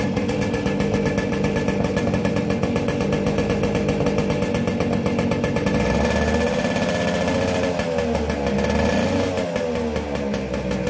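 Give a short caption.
Two-stroke 100 cc motorcycle engine running at a steady idle, heard at its exhaust outlet.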